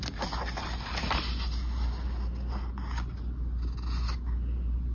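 Comic book pages being turned by hand: faint paper rustling and sliding, with one short crisp tick about a second in.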